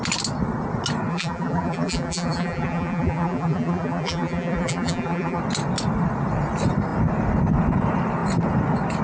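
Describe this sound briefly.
Poles of a collapsible backpacking chair frame clicking as they are fitted into the hub: about fifteen short, sharp clicks scattered unevenly.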